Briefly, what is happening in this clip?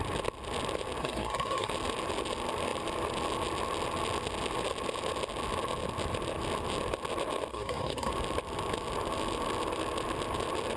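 Downhill longboard's wheels rolling fast on asphalt with wind rushing past: a loud, steady rolling noise heard from a camera mounted on the board's deck.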